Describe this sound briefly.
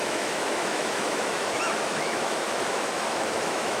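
Whitewater of the San Juan River's Government Rapid rushing steadily, running at about 2000 cfs.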